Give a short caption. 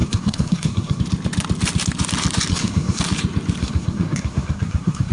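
An engine running steadily with a regular, rapid thumping that grows louder in the later part, with a few sharp clicks.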